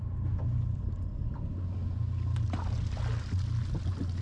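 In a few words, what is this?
cast net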